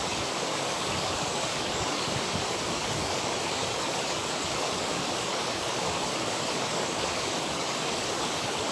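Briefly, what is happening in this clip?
Waterfall rushing steadily, a loud, even roar of falling water.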